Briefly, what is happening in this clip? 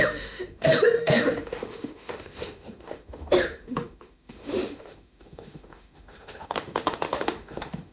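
A woman coughing hard in a choking fit.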